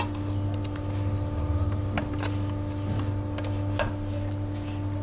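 A steady low hum with a few sharp clicks scattered through it, the strongest about four seconds in.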